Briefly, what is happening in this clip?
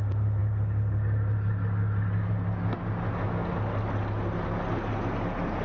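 A large motor yacht's inboard engines idling at the dock.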